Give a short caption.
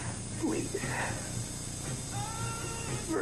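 A woman crying.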